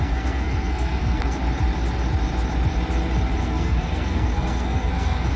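Truck-mounted concrete boom pump and the transit mixer feeding it running on their diesel engines, a steady low rumble, while the pump delivers concrete for a pier column pour.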